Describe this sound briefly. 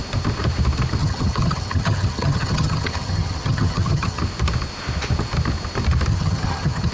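Computer keyboard being typed on in irregular runs of keystrokes.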